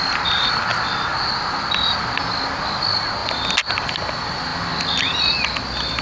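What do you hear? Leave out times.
A steady chorus of insects trilling high and shrill.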